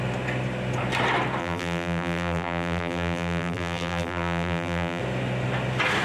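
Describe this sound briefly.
Case excavator's diesel engine running steadily while the machine breaks up the house's timber, with repeated cracks and crashes of splintering wood.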